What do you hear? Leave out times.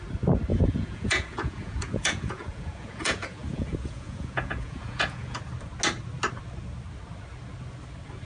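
Pliers clicking and tapping against the tie rod end and steering knuckle while a tie rod end dust boot is being changed: a handful of sharp, irregular metal clicks.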